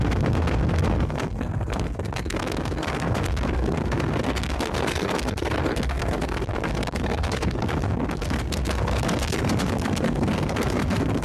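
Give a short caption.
Steady road noise and rushing wind from a car travelling at highway speed, with a heavy low rumble.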